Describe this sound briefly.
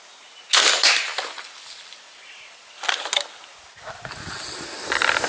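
A repeating crossbow slingshot rifle firing: a sharp snap of the released bands, the loudest sound, with a short rattle after it.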